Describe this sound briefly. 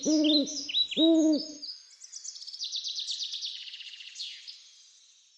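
Birdsong.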